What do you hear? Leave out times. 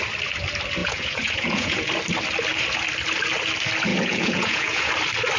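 Shallow muddy water sloshing and trickling as hands work a bamboo basket of live puti fish.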